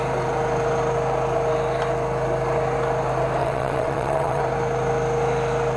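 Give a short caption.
High-pressure drain jetter running steadily: a constant engine-and-pump drone with a held higher tone, as its hose clears a blocked sewer drain.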